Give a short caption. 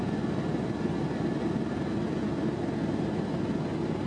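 Helicopter cabin noise in flight: the steady drone of the engine and rotor heard from inside the cockpit, with faint steady whining tones over it.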